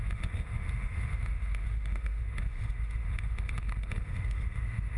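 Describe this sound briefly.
Honda VFR750 motorcycle's V4 engine running at a steady cruising pace, with a heavy, steady low rumble under it.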